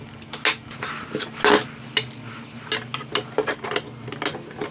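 Light clicks and knocks of 3D-printed plastic parts being handled and fitted onto steel linear rails, with one sharper knock about one and a half seconds in.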